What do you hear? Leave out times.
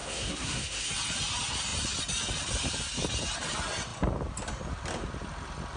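Two coupled ALn 668 diesel railcars arriving and rolling past at low speed: engines running, wheels rumbling on the rails, with a few sharp knocks from the wheels over rail joints.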